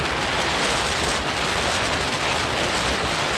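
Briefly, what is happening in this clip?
Wind rushing over the microphone of a moving open motorboat, with the boat's engine and water running past the hull underneath as one steady, loud noise.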